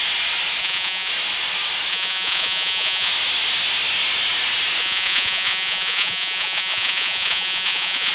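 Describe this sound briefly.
Steam locomotive gives a short whistle blast.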